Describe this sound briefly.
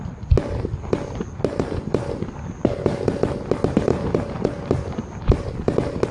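Extra-large starmine fireworks finale.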